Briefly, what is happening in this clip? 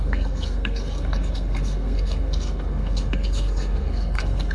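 A puppy licking and nibbling a slice of watermelon: faint, irregular wet clicks and smacks of its mouth on the fruit.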